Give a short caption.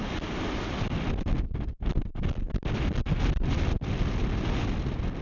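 Wind buffeting an action camera's microphone in paraglider flight: a loud, steady rumble.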